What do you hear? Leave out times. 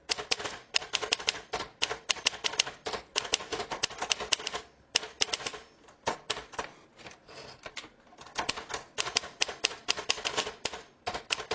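Manual typewriter being loaded and typed on. First come a few scattered clacks and two heavier knocks as the paper goes in.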